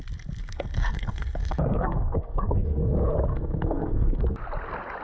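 Underwater sound picked up by a camera submerged on a reef: a low rumble of moving water with scattered sharp clicks and crackles, and a denser patch of sound about two and a half to four seconds in.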